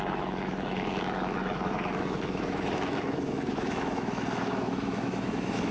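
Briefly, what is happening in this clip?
Sikorsky UH-60A Black Hawk helicopter flying overhead on its landing approach, its twin turboshaft engines and rotors making a loud, steady noise.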